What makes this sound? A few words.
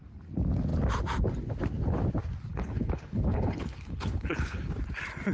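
footsteps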